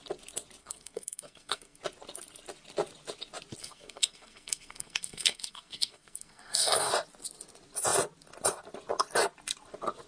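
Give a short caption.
Close-miked eating of raw red shrimp: the shells crack and peel in many small crisp clicks. A few longer wet sucking sounds come as the heads are sucked.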